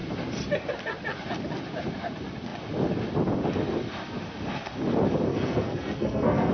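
Flame from a hand-held burner wand fed from a pressurised tank, burning along the asphalt as a rushing noise that rises and falls, mixed with wind buffeting the microphone.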